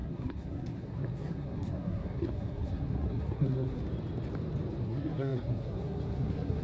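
Steady low rumble of city street traffic, with brief snatches of voices.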